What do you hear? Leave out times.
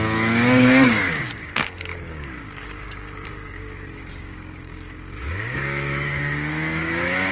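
Ski-Doo snowmobile engine pushing through deep powder. The revs climb and fall off, rise again.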